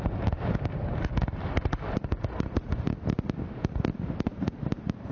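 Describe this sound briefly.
Fireworks display.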